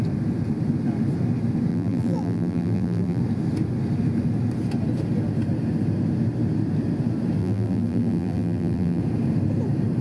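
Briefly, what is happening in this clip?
Steady, loud cabin noise inside an airliner on its descent to landing: engines and air rushing past the fuselage, heard from a window seat, with faint voices of passengers underneath.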